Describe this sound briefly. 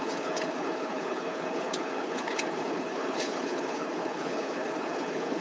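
Steady rush of a car's heater blower fan running inside the parked car.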